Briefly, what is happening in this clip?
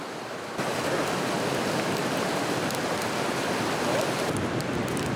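Steady rushing of river rapids and whitewater, heard across several edited shots.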